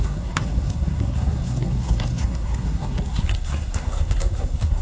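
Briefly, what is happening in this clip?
Close-miked chewing of nasi padang, rice with minced meat and vegetables eaten by hand: soft wet mouth sounds and many small clicks, with three louder short mouth sounds spread through, over a steady low hum.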